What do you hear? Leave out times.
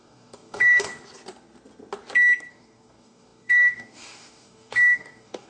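Microwave oven keypad beeping as its buttons are pressed.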